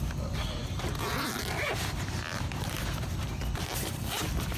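Handling noise in a metal tool chest drawer: a short rasping slide about one and a half seconds in, then a few sharp metallic clicks of tools knocking together near the end.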